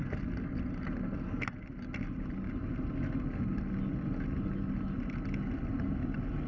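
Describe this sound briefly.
Electric scooter rolling over asphalt, heard from a camera mounted low on it: a loud, steady rumble of wind and road noise.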